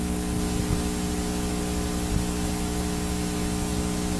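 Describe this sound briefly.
Steady electrical mains hum in the sewer inspection camera's audio, a stack of even tones with a faint hiss, broken by a dozen or so faint, short clicks scattered through.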